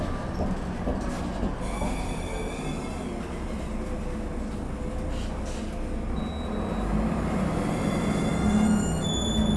Strozynskiego, Jagielly housing estate, Poznan - squeaky bus 90
ride on a bus line 90. the bus as pretty long and had a bending part in the middle that allows it to take narrow curves. this part of the bus was very squeaky. conversations of the few commuters. usual sounds on the bus, announcer naming the stops, rumble, door beep. (roland r-07 internal mics)
Poznań, Poland, 15 September 2018